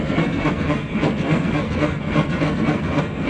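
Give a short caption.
A Detroit Diesel 8V71 two-stroke V8, stone cold at 15 °F, cranking over fast on its starter without catching.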